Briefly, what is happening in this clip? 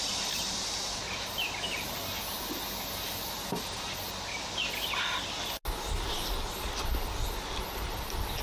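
Steady high-pitched chirring of insects.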